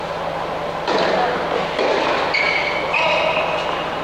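Tennis ball struck by racquets on an indoor court, echoing in the hall: a serve about a second in and a hard hit about a second later, followed by two short high-pitched squeals.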